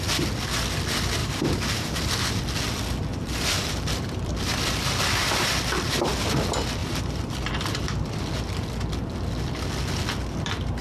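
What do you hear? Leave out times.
Thin plastic bag crinkling and rustling in gloved hands as it is folded and clamped, in several bursts, with a few sharp clicks.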